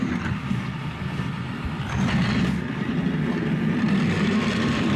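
Battery-powered LEGO toy train running along its plastic track, the small electric motor and wheels making a steady running noise that grows a little louder about two seconds in.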